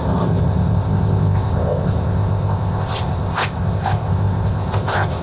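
Steady low mechanical hum of shop machinery, with several short metallic clinks about two and a half to four and a half seconds in as metal pieces and tools are handled.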